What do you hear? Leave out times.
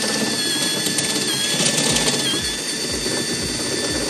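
Cordless drill running at slow speed, driving a step drill bit through the thin sheet metal of a car door.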